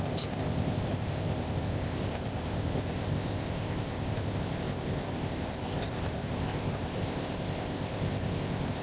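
Steady low background noise with faint, irregular high-pitched ticks, roughly one or two a second.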